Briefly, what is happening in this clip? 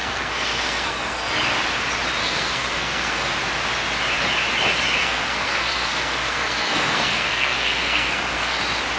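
Fledgling songbirds calling in woodland over a steady background hiss of other birds.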